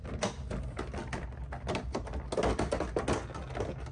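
Clear plastic packaging of a PanPastel pastel tray being opened by hand: a rapid, irregular run of sharp plastic clicks and crackles, busiest a little past the middle.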